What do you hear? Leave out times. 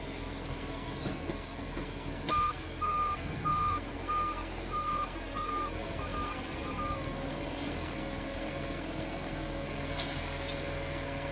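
Side-loader garbage truck's diesel engine running steadily.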